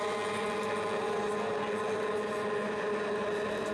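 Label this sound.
outboard engine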